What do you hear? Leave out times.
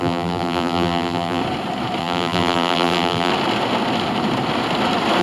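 Rain falling on a car's roof and windows, heard from inside the cabin: a steady, even hiss.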